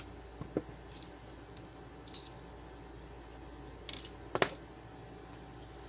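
Scattered small clicks and clinks of a precision screwdriver and small screws on a plastic clamp-meter case and a wooden bench as the case is taken apart, with a quick cluster of clicks and the loudest clack just under four and a half seconds in.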